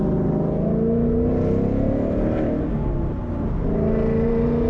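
2019 Mustang GT's 5.0 L V8 through a Corsa Xtreme active catback exhaust in track mode, accelerating hard. The pitch climbs, breaks for a gear change about three seconds in, then climbs again.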